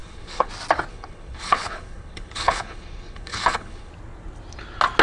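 Chef's knife slicing an onion on a wooden cutting board: a sharp knock each time the blade meets the board, about one cut a second, with two quick cuts near the end.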